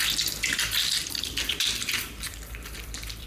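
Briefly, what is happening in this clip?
Small squishy ball filled with gel beads being squeezed and kneaded by hand.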